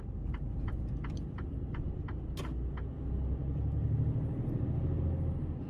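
Steady low rumble of a truck's diesel engine and road noise inside the cab, swelling between about three and a half and five and a half seconds in. A regular ticking, about three clicks a second, runs over it and stops about two and a half seconds in.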